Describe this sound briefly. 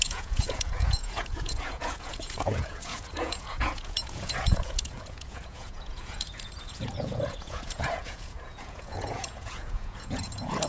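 An Akita and a boxer playing together.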